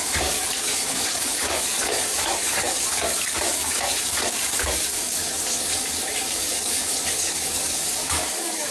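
Tap water running steadily into a bathtub while a spin mop is rinsed in it. Over the first five seconds there are about ten sharp knocks, two or three a second. After that only the running water is heard, apart from one more knock near the end.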